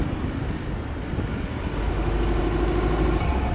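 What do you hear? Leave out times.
Steady road and wind noise from a vehicle travelling with the camera just above the asphalt.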